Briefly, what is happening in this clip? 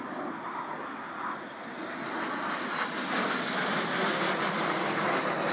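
Red Arrows BAE Hawk jets flying past low overhead in formation.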